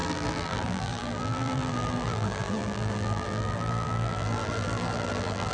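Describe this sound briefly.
Diesel pulling truck's engine running hard under load on a truck-pull run.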